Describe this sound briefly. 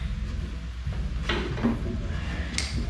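Scattered metallic clanks and clicks as parts of a go-kart frame are handled and worked loose by hand.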